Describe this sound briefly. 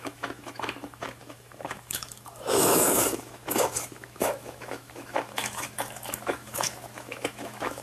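Close-miked chewing and biting of food eaten from a bowl of jjamppong, a steady run of small wet clicks and crunches.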